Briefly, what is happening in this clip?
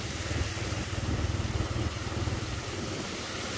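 Pickup trucks driving through shallow floodwater, their tyres throwing up a continuous splashing spray, over the steady low running of a motorcycle engine.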